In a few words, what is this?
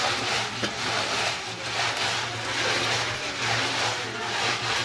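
pot in ice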